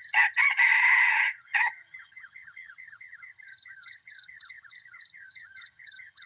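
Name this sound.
rooster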